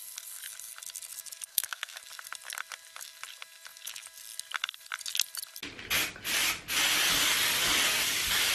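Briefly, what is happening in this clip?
Aerosol spray can hissing: two or three short bursts.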